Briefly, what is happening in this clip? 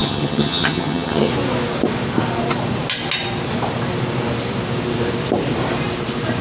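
Kitchen clatter of dishes and utensils: about a dozen irregular knocks and clinks.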